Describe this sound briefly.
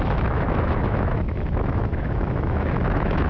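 Airflow rushing over the microphone of a camera mounted on a hang glider in flight: loud, gusting wind noise.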